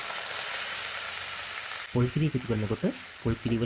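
Coconut milk sizzling as it hits hot fried onions, ash plantain and green chillies in a non-stick wok: a steady hiss that eases off about halfway through.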